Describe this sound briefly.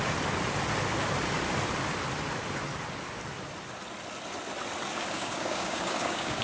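Small mountain stream running over rocks, a steady rush of water.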